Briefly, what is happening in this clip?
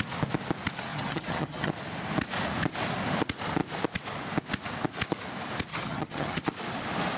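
Aerial fireworks exploding.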